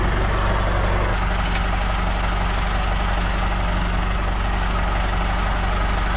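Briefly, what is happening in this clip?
Farm tractor engine idling steadily.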